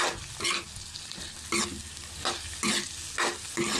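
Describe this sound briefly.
Chopped bitter gourd and onions sizzling as they fry in oil in a metal pan, stirred with a spatula.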